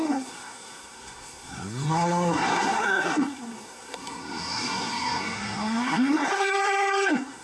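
Angus cattle mooing three times: a short moo at the start, then a longer one, then a long drawn-out moo that rises in pitch and holds for about three seconds.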